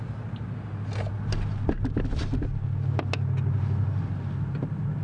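A car engine running at a steady idle, its low note stepping up slightly about two and a half seconds in. Several short knocks and clicks sound over it.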